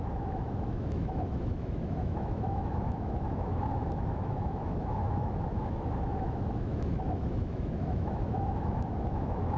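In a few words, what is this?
wind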